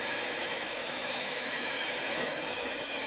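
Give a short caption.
Electric InterCity train hauled by a Class 91 locomotive running past on the station tracks: several high, steady whining tones over the rumble of the wheels.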